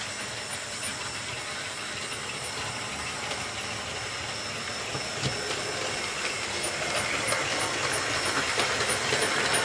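OO gauge model trains running on the layout's track: a steady mechanical running noise that grows louder over the last few seconds as a second train approaches. A single sharp click sounds about halfway through.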